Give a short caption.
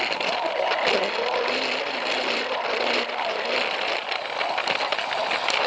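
Plarail Thomas toy train running along plastic track: a steady whirr from its small electric motor and gears, with irregular clicks and rattles as the wheels cross the track joints, picked up by a camera riding on the train.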